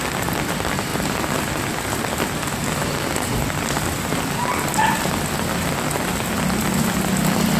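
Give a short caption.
Light rain falling on wet pavement, a steady hiss dotted with small drop ticks.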